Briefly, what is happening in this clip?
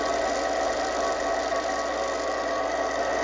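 HiTorque 5100 mini lathe running with its lead-screw gear train engaged for power feed, the carriage driving the tool along a spinning metal rod as it takes a cut. The machine gives a steady whine.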